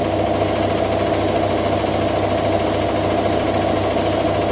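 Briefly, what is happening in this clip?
Hoover Dynamic Next washing machine in its final spin on the Wool & Silk cycle: the drum turns at a constant speed, giving a steady motor hum and whine with no change in pitch.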